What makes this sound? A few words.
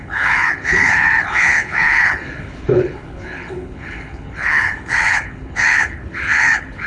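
crow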